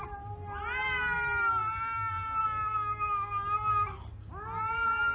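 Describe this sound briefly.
A cat giving a threat yowl at another cat in a face-off.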